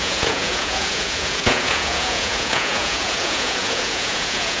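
Ground-firework wheel hissing steadily as its fountains spray sparks, with a few sharp cracks, the loudest a little under two seconds in.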